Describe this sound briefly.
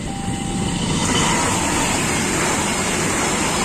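A two-tone beeping alternates high and low.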